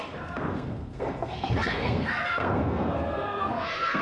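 High-pitched voices shouting and yelling during a wrestling bout, with thuds of bodies hitting the ring canvas, echoing in a large hall.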